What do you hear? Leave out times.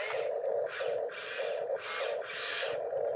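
Small electric motors and gearboxes of a toy RC excavator whining in short spurts as the boom, arm and bucket move, the whine rising and falling in pitch with each movement.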